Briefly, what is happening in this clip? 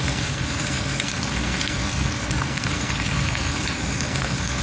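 Beef steaks sizzling as they sear in a hot cast iron grill pan, a steady hiss with small crackling pops, over a low steady rumble.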